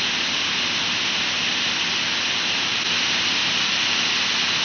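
Steady, even background hiss with no other sound: the room tone and microphone noise of a screen-recorded tutorial.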